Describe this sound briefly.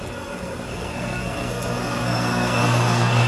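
Toro 60V battery-powered eTimeMaster 30-inch walk-behind mower running and cutting grass: a steady electric hum with a whirring rush.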